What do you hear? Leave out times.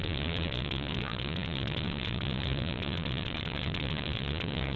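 Playground water sprinklers spraying, a steady hiss of water falling on wet pavement.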